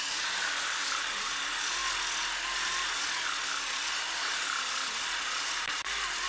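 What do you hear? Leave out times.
Power sander running against cured body filler, feathering the filler edge down, with a hissing grind and a motor whine that wobbles in pitch as it is pressed and moved.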